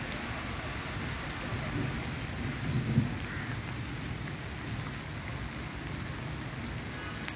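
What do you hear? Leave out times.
Steady rain falling on a wet platform and railway tracks.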